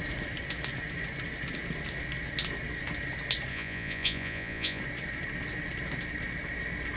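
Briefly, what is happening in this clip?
A thin stream of water from a bathroom faucet runs steadily into the sink basin.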